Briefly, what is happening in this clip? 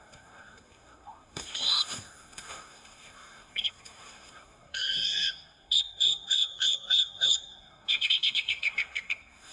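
Bald eagles calling.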